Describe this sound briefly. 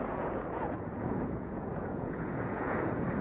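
Wind rushing over an action camera's microphone on a downhill ski run, mixed with skis hissing and scraping over groomed snow.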